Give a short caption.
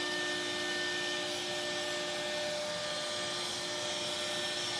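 CNC router running steadily, its spindle whining as the bit routes grooves into a sheet board, with the dust extraction drawing air and chips through the hose.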